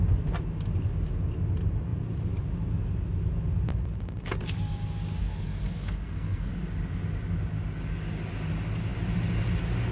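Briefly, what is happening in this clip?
Steady low rumble of a car's engine and tyre noise, heard inside the cabin while driving, with a few faint clicks.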